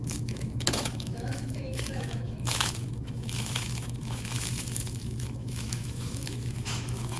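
Crisp rice-flour batter of a fried banana fritter crackling and crunching as fingers press and break it open: a scatter of small sharp crackles, a sign the batter has fried crisp. A steady low hum runs underneath.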